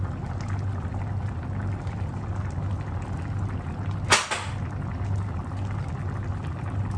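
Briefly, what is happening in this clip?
Coconut-cream sauce bubbling at a simmer in a frying pan, with a steady low hum beneath.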